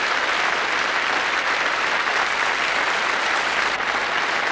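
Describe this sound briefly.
Live concert audience applauding steadily.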